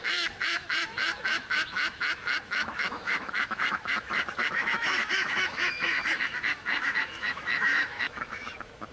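Domestic ducks quacking in a long, rapid run of about four quacks a second, thinning out near the end.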